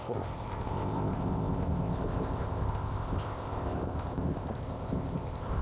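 Steady low rumble of a fishing boat at sea, with wind buffeting the microphone.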